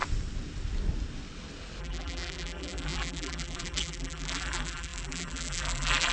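Water spraying from a garden hose nozzle on its shower setting onto pepper and tomato plants and the soil, a steady rain-like hiss that grows louder near the end, with a low rumble underneath.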